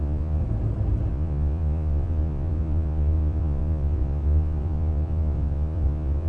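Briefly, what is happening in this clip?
Scania L94UB bus heard from inside the passenger cabin while driving: a steady engine and road rumble.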